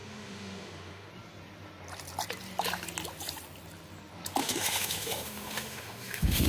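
Water splashing and dribbling in irregular bursts over a low steady hum, with a heavy low thump near the end.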